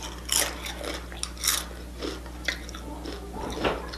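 Tortilla chips dipped in salsa being bitten and chewed close to the microphone: a string of crisp crunches at irregular intervals.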